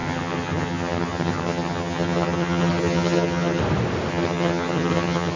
Small hidden rocky cove. The sound of the sea and the sound of the rocks being dragged.